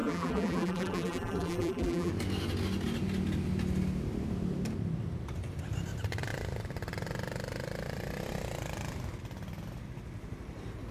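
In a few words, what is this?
motorcycle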